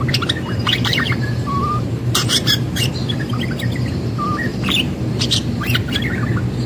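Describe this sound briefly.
Female budgerigar singing: a continuous rapid warble of chirps, clicks and short whistles, with a few sharper, louder notes.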